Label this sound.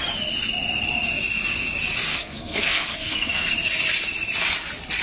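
broom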